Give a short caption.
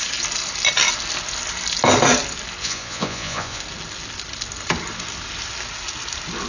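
Chorizo frying and sizzling in a nonstick skillet while a utensil stirs it, clicking and scraping against the pan.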